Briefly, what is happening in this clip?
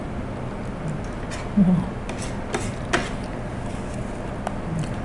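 Spoons and forks clicking now and then against plates and bowls while people eat, over a steady low room hum.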